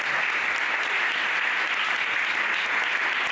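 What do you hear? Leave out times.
Audience applauding steadily after a violin recital piece.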